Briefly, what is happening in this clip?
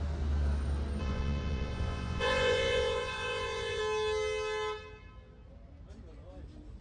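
A passing motor vehicle's low rumble builds.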